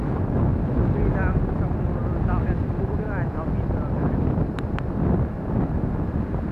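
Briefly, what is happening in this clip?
Wind rushing over the microphone of a moving motorbike, with the bike's engine running underneath; the noise swells and eases as the ride goes on.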